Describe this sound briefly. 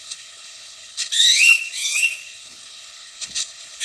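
Green magpie calling: about a dozen short, sharp rising whistles at irregular intervals, over a steady background hiss.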